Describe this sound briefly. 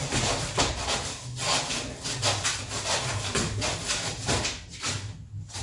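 Rapid scratching and rustling, many quick strokes in a row, as a man and a young German wirehaired pointer scuffle together.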